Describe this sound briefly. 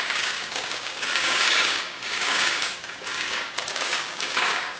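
Plastic LEGO pieces rattling and clattering as sealed polybags of parts are torn open and handled, loose bricks spilling onto a tabletop.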